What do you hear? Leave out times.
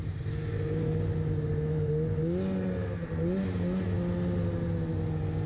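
Snowmobile engine running under way, heard from the rider's seat, its pitch rising and falling with the throttle as it cruises along the trail.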